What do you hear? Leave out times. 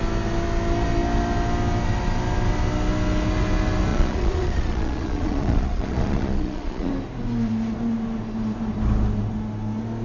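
BMW track car's engine heard from inside the cabin, pulling hard at high revs.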